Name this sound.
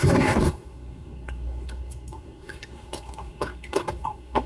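fish splashing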